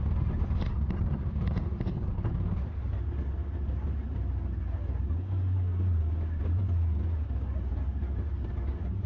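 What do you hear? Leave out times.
ATV engine running at low, steady revs as the quad crawls a rough trail, its pitch shifting a little with the throttle, with scattered knocks and rattles as the wheels and rack go over roots and rocks.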